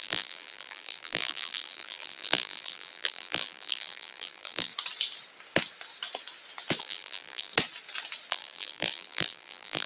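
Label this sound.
stick knocking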